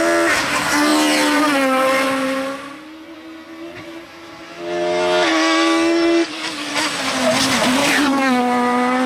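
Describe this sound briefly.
Peugeot 306 Maxi kit car's naturally aspirated four-cylinder engine running flat out at high revs, its pitch climbing and stepping through a series of quick gear changes as the car passes at speed.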